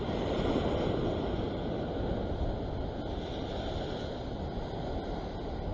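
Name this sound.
ocean surf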